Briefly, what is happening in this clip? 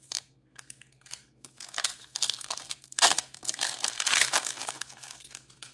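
Trading cards being handled with scattered light snaps and flicks.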